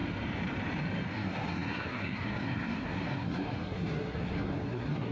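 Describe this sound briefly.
Passenger coaches of a steam-hauled train rolling past at low speed, wheels clattering and rumbling over the rails as the train pulls out.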